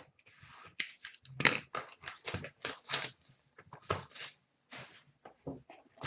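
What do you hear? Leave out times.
A hockey card hobby box and its foil card packs being opened and handled by hand: tearing and crinkling of cardboard and wrappers, with many small clicks and taps, coming in irregular busy spells.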